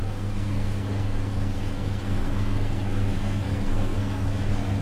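A steady low hum with a faint wash of background noise above it.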